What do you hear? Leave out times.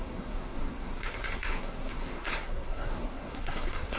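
Computer keyboard keys being typed: a quick run of keystrokes, a short pause.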